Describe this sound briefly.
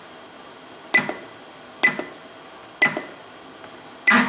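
Stepper motor turning a Sherline rotary table in short jog moves.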